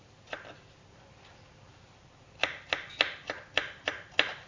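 Kitchen knife chopping red bell pepper on a wooden cutting board: one knock about half a second in, then a quick run of about seven strikes, roughly four a second, in the second half.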